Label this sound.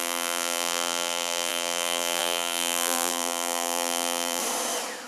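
leaf blower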